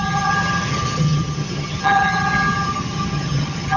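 A horn sounding three long, steady blasts in a row, over a low rumble.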